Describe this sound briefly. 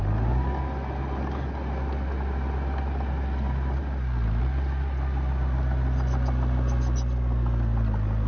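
Heavy diesel engine of earth-moving machinery running steadily.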